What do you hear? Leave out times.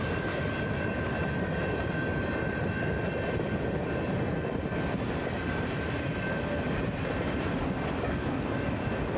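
Freight train cars rolling past at speed: steel wheels clacking over the rail joints over a steady heavy rumble, with a thin, steady high ring running through much of it.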